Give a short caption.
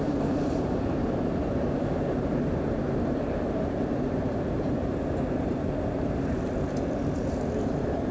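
Norwegian Pearl cruise ship under way.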